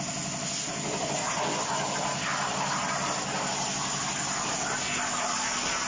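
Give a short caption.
Jasic Cut 100 plasma cutter on a CNC table, its arc hissing steadily as the torch cuts steel plate.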